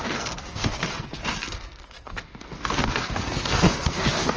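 Scrap metal and junk clattering and knocking as pieces are shifted and pulled around in a dumpster, with a short lull about two seconds in.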